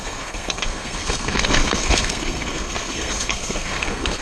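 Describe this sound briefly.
Mountain bike rolling fast down a dirt forest trail: the tyres rumble over the ground while the chain and frame rattle and knock over bumps.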